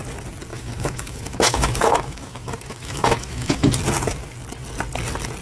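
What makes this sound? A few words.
card packaging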